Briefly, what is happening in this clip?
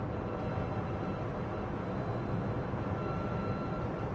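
Cabin noise of a Citroen Ami electric city car driving at about 28 mph on wet roads in heavy rain: steady road and tyre noise with the heater fan running, and a thin steady whine.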